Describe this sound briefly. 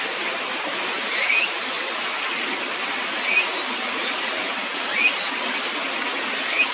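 Steady rush of stream water.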